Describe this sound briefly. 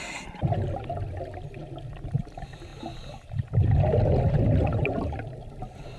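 Scuba diver's exhaled breath bubbling out of the regulator underwater.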